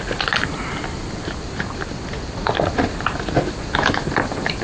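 Plastic freeze-dried meal pouch crinkling as it is handled at its top edge, with small irregular clicks and crackles that come thicker near the end.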